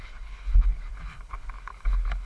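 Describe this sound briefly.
Single-cylinder four-stroke engine of an SSR150 pit bike running as it is ridden along a rough trail, heard muffled, with low rumbling and several sharp knocks.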